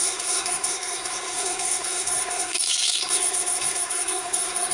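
Aerosol spray paint can hissing in short bursts as black paint is sprayed onto a bare aluminum plate, with one stronger, fuller burst about two and a half seconds in.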